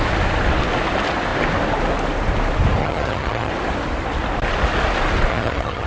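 Steady outdoor hiss of wind and water, with wind buffeting the microphone near the end.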